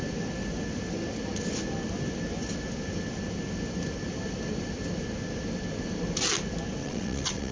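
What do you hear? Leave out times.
Steady low machinery drone with a thin high whine held on one note.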